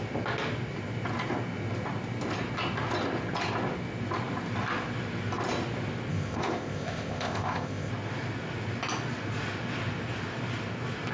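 Carved wooden Springerle cookie molds and a round cookie cutter being set down one by one on a wooden butcher-block table: scattered light clacks and knocks, over a steady low hum.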